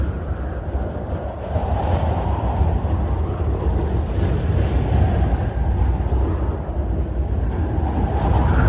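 Howling wind ambience: gusts swell and fade every few seconds over a deep, steady rumble, with no instruments yet.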